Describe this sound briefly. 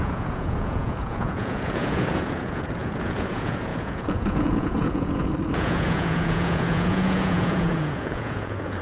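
Wind rushing over an onboard camera's microphone on an electric RC T-28 Trojan model, mixed with its motor and propeller, the noise changing abruptly several times.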